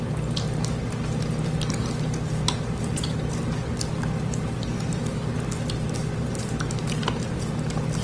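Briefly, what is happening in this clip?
A dog licking and biting at an ice cream bar held out by hand: soft wet smacks and small clicks come irregularly, over a steady low hum.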